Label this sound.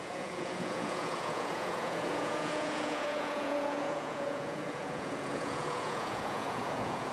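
diesel train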